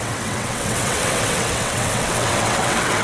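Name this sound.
garage door opener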